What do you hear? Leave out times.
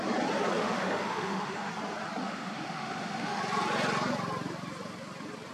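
A motor vehicle passing.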